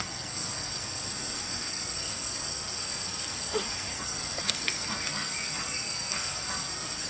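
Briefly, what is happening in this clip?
Steady, high-pitched chorus of insects, with a few faint scattered clicks and knocks.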